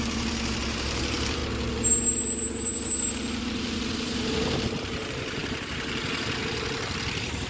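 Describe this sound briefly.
Diesel engine of an Alexander Dennis Enviro400 double-decker bus running as the bus pulls away from the stop.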